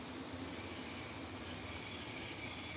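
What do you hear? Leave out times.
EP07 electric locomotive and its passenger coaches arriving at a platform and braking, with a loud, steady, high-pitched wheel and brake squeal over the rumble of the train.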